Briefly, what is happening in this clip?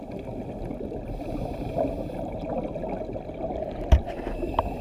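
Muffled underwater rushing and gurgling of a scuba diver's exhaled bubbles, heard through an action camera's waterproof housing.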